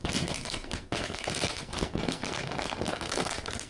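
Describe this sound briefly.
Crinkly plastic packaging being handled.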